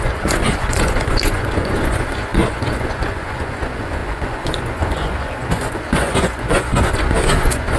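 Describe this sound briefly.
Close-miked eating sounds: chewing and wet mouth clicks and smacks as rice is eaten by hand, with fingers scraping the leftover grains across a wooden tray.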